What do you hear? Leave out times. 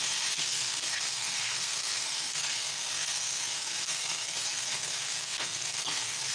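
Chicken strips and sliced onion sizzling steadily in oil in a wok, stirred and scraped with a metal spatula, with a few sharp clicks of the spatula against the pan.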